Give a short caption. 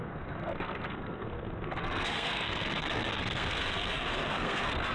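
Steady road and wind noise from a dashcam in a moving car.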